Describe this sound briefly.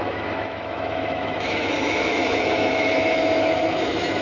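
Aldi Ferrex 10-inch benchtop bandsaw running steadily and ripping a strip of 18 mm plywood, the motor hum carrying the rough rasp of the blade cutting through the board.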